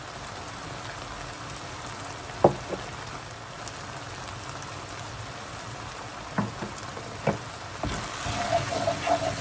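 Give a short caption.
Thick tomato curry masala sizzling steadily in a non-stick wok, with a few sharp short knocks against the pan.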